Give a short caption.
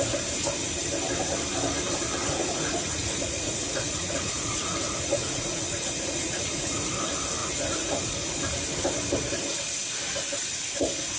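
Steady faint hiss with a few soft, brief taps scattered through it.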